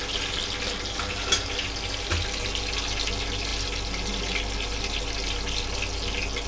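Green chillies and cumin sizzling in hot ghee in an aluminium pot, a steady crackling hiss, with a single click about one and a half seconds in.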